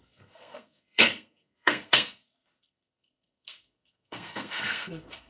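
Three short, sharp knocks and clatter from an oven door and baking tray being handled, then a steady hiss near the end.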